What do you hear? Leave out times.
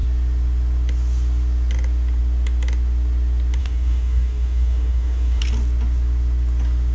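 Scattered sharp clicks of a computer mouse, over a steady low electrical hum.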